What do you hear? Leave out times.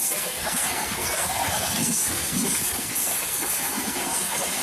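Express train coaches passing at speed close by, wheels clattering rhythmically over the rail joints with a steady rushing rattle.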